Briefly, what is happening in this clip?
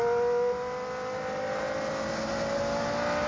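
Prost Formula 1 car's V10 engine at full throttle.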